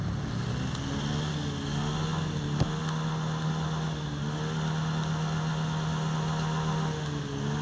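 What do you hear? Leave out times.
A vehicle engine running.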